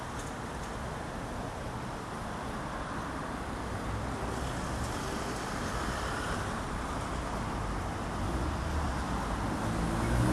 Nihonbashi - Thunder Upon the Bridge
“Just as the city prospers, one hears the feet of people and horses beating like thunder upon the bridge.” – Miura Joshin
We tend to assume that urban soundscapes have gotten louder over time, which makes the area of Nihonbashi an interesting case study that demonstrates how this may not always be the case: The bridge of Nihonbashi has historically been described as unbearably noisy, but today is actually one of the quieter urban areas that I visited along the Tōkaidō, despite its continued role as the official literal centre of Tōkyō. Modern shoes make a much softer and duller sound than the wooden sandals that were popular in Miura Joshin’s time, and horses are obviously far less common. What’s more, the bridge itself is no longer wooden but is instead made of a sturdier and much less resonant stone material. However, a thunderous sound does pervade to this day: that of the constant drone of traffic which I would find hardly ever ceased during the 500+km journey that lay before me.
Tōkyō-to, Japan, 10 March 2015